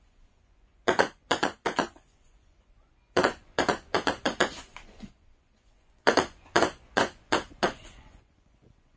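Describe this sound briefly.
Ping-pong ball bouncing on a table-tennis table top: runs of sharp, ringing clicks, several quick bounces per run.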